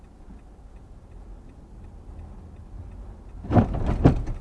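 Low steady hum inside a car cabin with a faint, regular ticking. Near the end come two loud, sudden sounds about half a second apart.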